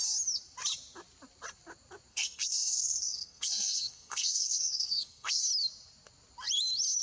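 Infant macaque screaming in repeated high-pitched shrieks, about eight in a row, each rising then falling in pitch. This is the distress of a baby being pushed away from its mother and refused the nipple.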